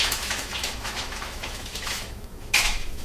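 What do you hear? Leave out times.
Light clicks and rustles of spice containers being handled and set down.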